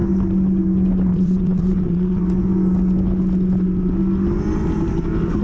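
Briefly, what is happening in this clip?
Car engine heard from inside an open-top cockpit, pulling hard at high revs through an autocross course. The engine note dips and climbs several times as the driver lifts and gets back on the throttle between cones.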